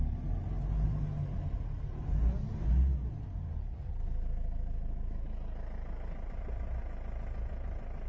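Vehicle engine running slowly, heard from inside the cab, with louder low rumbles about two seconds in.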